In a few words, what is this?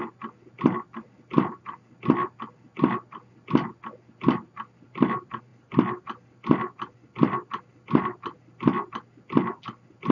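Stirling engine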